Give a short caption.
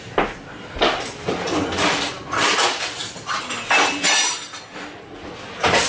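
Kitchen clatter of dishes and cutlery being handled on a counter: many short clinks and knocks at irregular intervals.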